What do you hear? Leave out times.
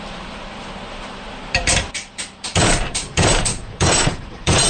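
Hammer striking a steel bracket clamped in a bench vise to bend it to shape.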